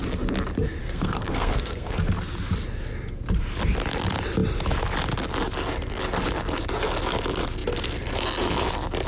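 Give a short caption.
Padded boxing gloves rubbing, creaking and crinkling against each other and against a plastic 3x3 speedcube as they push its layers round.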